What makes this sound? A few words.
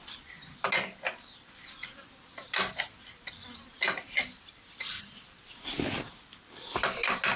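metal tools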